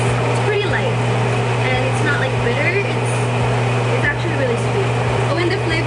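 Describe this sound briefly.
Steady low hum of a kitchen range hood fan running over the stove, with women talking indistinctly over it.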